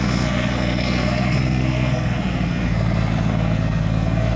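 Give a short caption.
Cummins M11 inline-six turbo diesel of a 1995 Freightliner FLD112 semi truck running steadily.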